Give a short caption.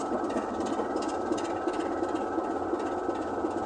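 Class 27 diesel locomotive D5394's Sulzer six-cylinder engine running as the locomotive moves off.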